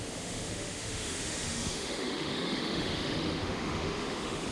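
Steady rushing noise of wind and river water, with wind buffeting the microphone.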